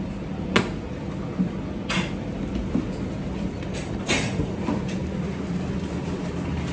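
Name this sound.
knocks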